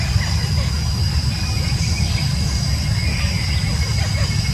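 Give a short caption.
Steady high-pitched insect drone over a constant low rumble, with faint scattered chirps.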